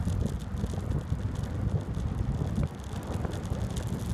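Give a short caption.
Wind buffeting the microphone of a moving bicycle, with tyre noise and light rattling from the bike.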